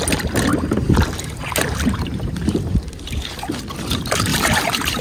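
Water splashing and dripping at the side of a kayak, with scattered sharp knocks and rattles, as a hooked fish is swung over the water and then held in it by a gloved hand to be unhooked and released.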